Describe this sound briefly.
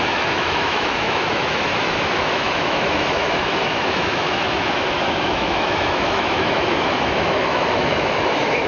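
Intermodal container freight train passing at speed.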